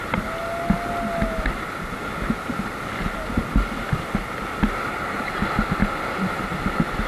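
Whitewater rapids rushing around an inflatable raft, with water splashing over the boat and irregular dull thumps.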